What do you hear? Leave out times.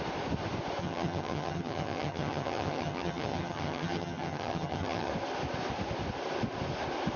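PKP EN57 electric multiple unit running at speed, heard from on board: a steady, rough rumble of the wheels and running gear on the rails.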